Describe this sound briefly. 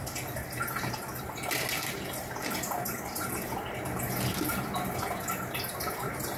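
Aquarium sponge filter bubbling: air bubbles rising and breaking at the water surface, a steady gurgling with a low hum underneath.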